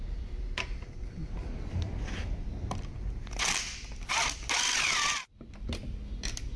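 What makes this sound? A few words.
impact driver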